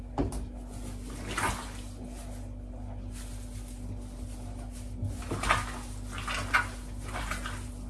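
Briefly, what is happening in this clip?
Kitchen work sounds.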